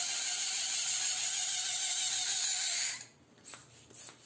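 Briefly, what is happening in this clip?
Air rushing out of a latex balloon held pinched at the neck.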